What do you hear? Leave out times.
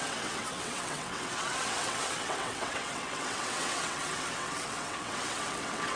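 Wind and choppy sea water with a boat engine running underneath.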